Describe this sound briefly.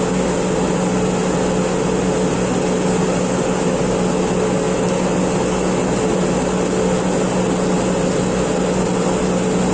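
Steady, unchanging machine-like hum with a hiss over it, holding two low tones, with no knocks or changes.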